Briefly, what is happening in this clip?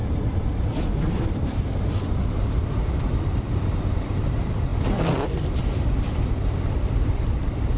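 Car cabin noise while driving on a snow-covered road: a steady low rumble of engine and tyres.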